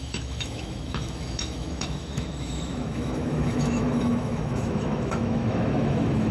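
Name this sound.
metal tools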